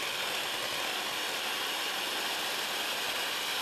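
Electric hand mixer running steadily, its beaters whipping double cream in a glass bowl until it thickens.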